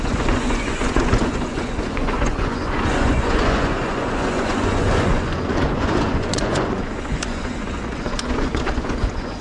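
Mountain bike riding fast along a dirt trail: a steady rush of wind on the action-camera microphone and tyre noise, with scattered sharp clicks and rattles.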